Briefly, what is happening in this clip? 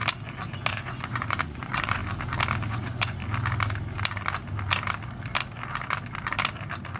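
Plastic balls rolling down a plastic block-built marble run track: a low, steady rolling sound with a rapid, uneven patter of clicks and clacks as they run over the track joints and knock against the pieces and each other.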